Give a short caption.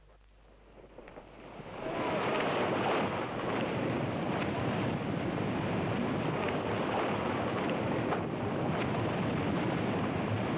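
Snow avalanche rushing down a slope.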